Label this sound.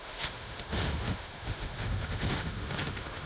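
horse hooves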